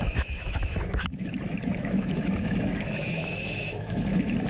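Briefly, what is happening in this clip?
Scuba breathing heard underwater through a regulator: a dense rumble of exhaled bubbles.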